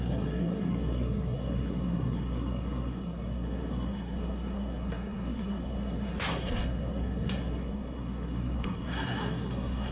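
A steady low hum with a few sharp clicks and soft rustles as a rubber roof flashing boot is trimmed and worked down over a metal chimney pipe; the loudest click comes about six and a half seconds in.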